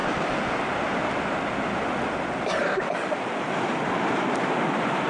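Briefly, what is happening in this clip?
Sea surf washing and breaking over a rocky shore, a steady rushing wash of waves.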